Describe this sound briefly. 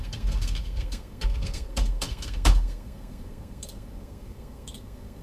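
Typing on a computer keyboard in three bursts, with scattered single key clicks in between.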